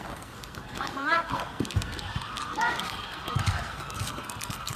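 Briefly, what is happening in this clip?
Indoor soccer game in play: players calling out at a distance, with scattered sharp thuds of ball kicks and footfalls on artificial turf.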